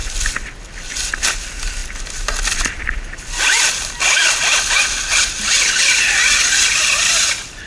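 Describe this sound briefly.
Brushed electric motor of a small 1/10 FS Racing Marauder RC monster truck, running on a 3S LiPo, whining on and off as it is driven, its tyres churning through deep dry leaves with a crackling rustle.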